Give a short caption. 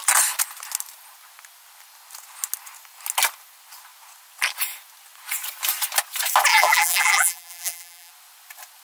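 Scattered clicks, knocks and rustles of handling as a camera is set down on a plywood workbench and a hook-and-loop sanding disc is fitted to a random orbit sander.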